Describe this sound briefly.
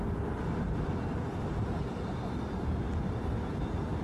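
Steady low rumble of passing vehicles.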